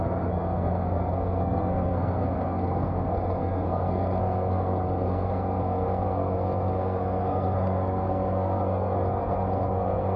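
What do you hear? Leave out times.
Outboard motor on a small flats skiff running steadily at high speed with the hull planing, along with water rushing past the hull.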